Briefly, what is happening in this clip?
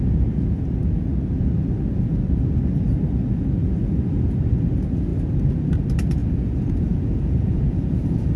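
Steady low rumble of an airliner cabin in flight, from engine and airflow noise while the plane is still climbing.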